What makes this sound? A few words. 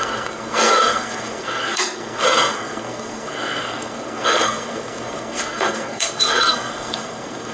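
breathing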